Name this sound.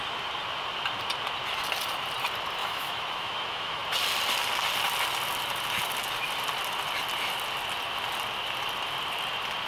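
insects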